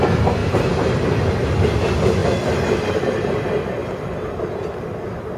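Double-stack container cars of a freight train rolling past, their steel wheels rumbling on the rails. The sound holds for about three seconds, then fades steadily as the end of the train moves away.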